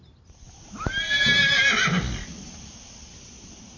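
A horse whinnying once, about a second in: a high call that rises sharply, holds for about a second and wavers as it dies away.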